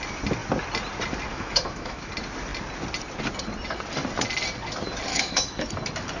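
Steel tube scaffolding being dismantled: irregular metallic clicks, clinks and knocks as tubes and couplers are handled, with a denser run of clicks about five seconds in.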